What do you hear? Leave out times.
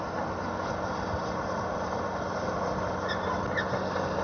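Caterpillar D6T crawler dozer's six-cylinder diesel engine running under load.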